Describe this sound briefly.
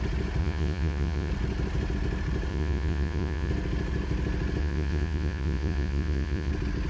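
Ducati 1199 Panigale's Superquadro L-twin idling steadily through a Vandemon titanium undertail exhaust, with the rattle of its dry clutch spinning behind a clear cover.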